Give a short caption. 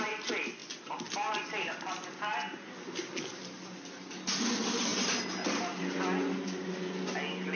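Voices talking throughout, mostly untranscribed chatter.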